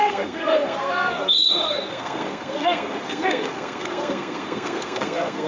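A water polo referee's whistle blown once, a short shrill steady blast about one and a half seconds in, over spectators' voices and splashing in the pool.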